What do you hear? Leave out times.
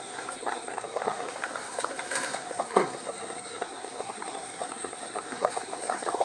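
Stew liquid bubbling at the boil in a cast iron potjie pot, a steady, irregular patter of small pops.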